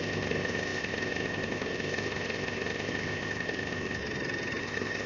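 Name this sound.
combine harvester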